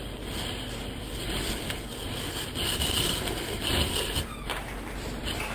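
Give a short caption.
Handling noise from a camera being picked up and carried.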